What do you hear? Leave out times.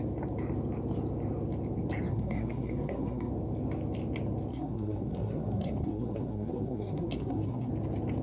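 A cat chewing and licking up small pieces of raw food from a plastic tray: a quick run of faint wet clicks and smacks over a steady low hum.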